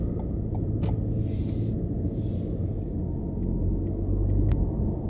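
Steady low rumble of a car's engine and tyres heard from inside the cabin while driving slowly, with two short hissy swells in the middle and a few faint ticks; the low hum fades near the end.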